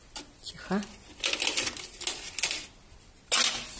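Potted houseplants being handled and set back on a shelf: a run of light clicks and knocks from pots on the shelf, with leaves rustling, and a louder rustle near the end.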